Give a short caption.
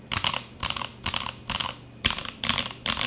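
Typing on a Primus75 mechanical keyboard with lubed Holy Boba Franken tactile switches in an aluminum plate and GMK doubleshot ABS keycaps: quick runs of keystrokes with a slight resonance, which the typist puts down to the U4T switch housings not sitting snugly in the plate.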